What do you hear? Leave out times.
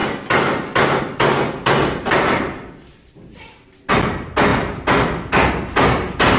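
A hammer driving nails into timber ceiling brandering battens fixed overhead to the roof trusses.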